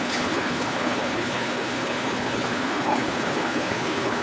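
Steady factory background noise: an even mechanical hum and hiss with a faint low drone, no distinct strokes or impacts.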